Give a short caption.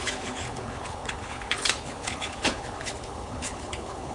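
Masking tape being peeled off the painted plastic body of a model kit: faint, crisp crackles and rustles in short spells, with a few light clicks of a small hand tool.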